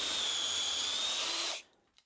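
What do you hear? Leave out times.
Cordless drill running with a steady high whine, boring a dowel hole through a doweling jig into softwood.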